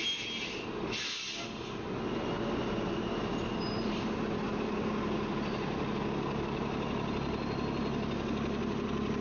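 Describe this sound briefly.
New Flyer XD40 Xcelsior city bus's diesel engine running steadily at a stop.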